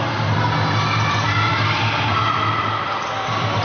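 Basketball game sounds in a gym: a steady crowd din with a basketball bouncing on the court.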